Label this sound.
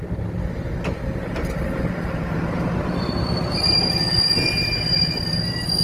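train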